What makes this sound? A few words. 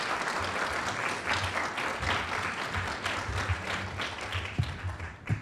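applause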